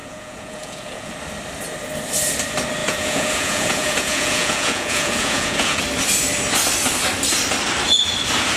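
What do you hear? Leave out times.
Freight train approaching and passing close by, wheels clattering over the rails.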